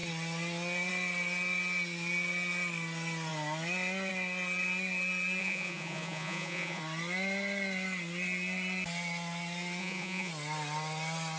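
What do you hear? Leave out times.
Stihl MS 461 two-stroke chainsaw running near full throttle while cutting into the base of a large tree trunk.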